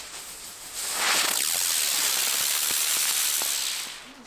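Funke Rauchspurgeschwader smoke-trail firework bird taking off: a few faint crackles, then about a second in a loud, even hiss of its burning motor that lasts about three seconds and dies away as it climbs out of earshot.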